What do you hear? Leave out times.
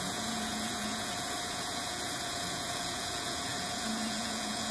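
Milling machine spindle running an indexable carbide end mill through a light finish pass on a 4140 steel shaft, with coolant mist spray hissing: a steady machining hum with a high steady tone over it. On this light finish pass the work chatters a little.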